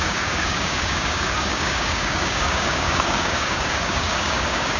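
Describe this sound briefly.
Steady rain from a thunderstorm pouring down, with a few sharp drip ticks scattered through.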